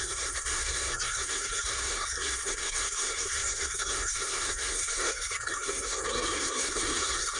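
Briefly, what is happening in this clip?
Livstar portable radio hissing with static, as heard while it is tuned between stations.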